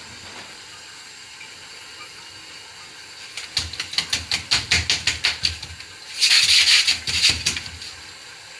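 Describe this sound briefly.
A person calling a cat with mouth sounds.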